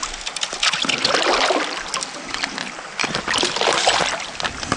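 Hooked salmon splashing at the river surface while being played on a fly line, water sloshing in irregular spurts, loudest about four seconds in.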